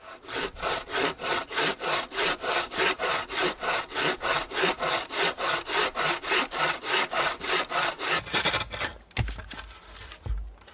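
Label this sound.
bucksaw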